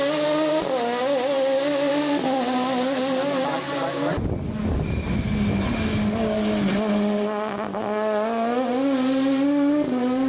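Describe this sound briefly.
High-revving Toyota Starlet rally car engine, built to rev to 10,000 rpm, driven hard through a run of passes. Its pitch climbs steadily in each gear, drops in a sharp step at each upshift, and falls away between the bursts of acceleration.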